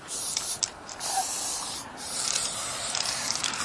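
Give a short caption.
Aerosol spray-paint can hissing in long strokes with short breaks between them, laying black paint onto a corrugated metal sheet.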